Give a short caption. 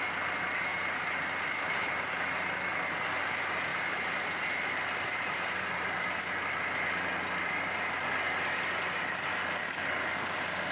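Truck-mounted borewell drilling rig and its air compressor running steadily while drilling, with compressed air blowing dust and rock cuttings out of the borehole.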